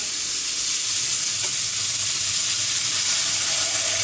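Kitchen tap running a steady stream of water into a plastic salad spinner bowl that sits in a stainless steel sink, filling it with water.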